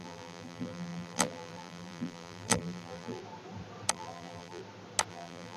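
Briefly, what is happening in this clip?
Computer mouse clicking.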